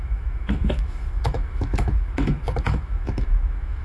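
Typing on a computer keyboard: a run of irregular, separate key clicks as a name is entered into a web search box.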